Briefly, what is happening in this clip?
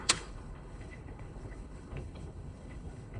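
Needle-nose pliers clicking and scraping as they grip and pull thin metal fasteners out of a broken particleboard drawer side. The sharp metallic clicks come at irregular intervals, a few louder ones among them, over a low steady hum.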